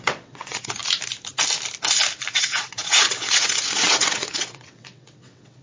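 Foil wrapper of an Upper Deck Fleer Ultra Marvel trading card pack being torn open and crinkled by hand. The crackling runs in quick irregular bursts and stops about four and a half seconds in.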